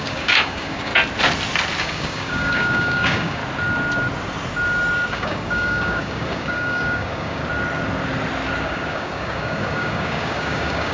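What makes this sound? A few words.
dump truck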